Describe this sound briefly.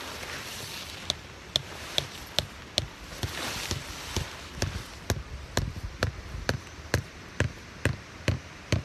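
Nylon tent fabric rustling as it is handled.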